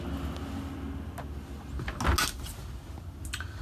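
A single sharp knock about two and a half seconds in, with a few faint clicks, over a low steady hum inside the motorhome.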